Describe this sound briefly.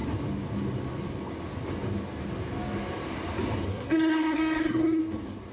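Diesel railcar running along the track, a steady engine drone with wheels clattering on the rails.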